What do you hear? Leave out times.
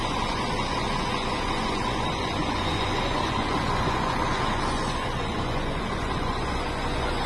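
Heavy diesel engine of a Zoomlion QAY200 all-terrain crane running steadily.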